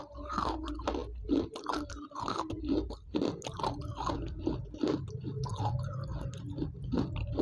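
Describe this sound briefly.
Close-miked mouth sounds of someone eating spoonfuls of a thick brown powdery paste: continuous chewing with crunching, crackling clicks and wet smacks.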